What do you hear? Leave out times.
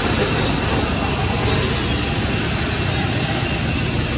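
Steady outdoor background noise: a constant low rumble with a thin, unchanging high-pitched drone over it.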